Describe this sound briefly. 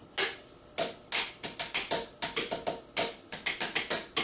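Cardboard tubes used as drumsticks, striking with hollow, pitched knocks. Four slow, evenly spaced hits come first.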